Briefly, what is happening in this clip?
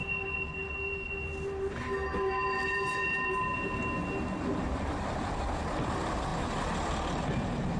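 AC Cars railbus W79978 running in at low speed.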